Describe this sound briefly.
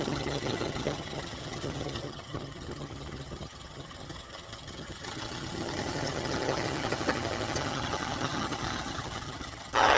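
A homemade tractor's Ford Model A four-cylinder engine running as the tractor drives along, getting louder as it comes close and passes.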